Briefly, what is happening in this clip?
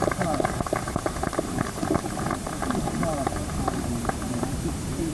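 Crowd of spectators clapping in a steady patter of many hands, with voices chattering underneath.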